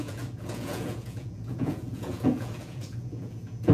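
Hard-shell suitcase being handled on a tile floor: scattered rustles and knocks of the shell, with one sharp knock near the end, the loudest sound.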